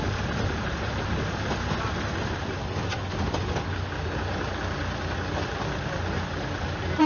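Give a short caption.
Small narrow-gauge diesel locomotive running along the line, its engine and wheels on the rails making a steady rumble.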